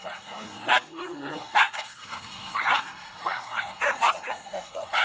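Dogs, among them miniature pinschers, barking sharply about once a second, with quick high yips and whimpers between the barks and a longer low whine about a second in.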